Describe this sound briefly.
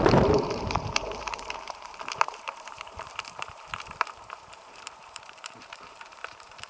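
Muffled underwater sound from a camera's waterproof housing.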